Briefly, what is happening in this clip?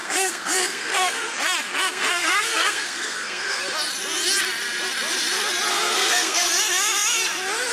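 Several nitro RC buggies' small engines revving up and down in quick, overlapping sweeps as the cars race round the track.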